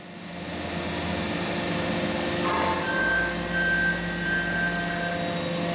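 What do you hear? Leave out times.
Hydraulic brass-chip briquetting press running: a steady hum from its hydraulic power unit.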